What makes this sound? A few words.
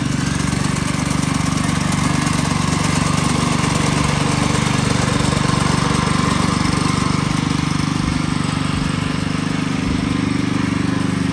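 small engine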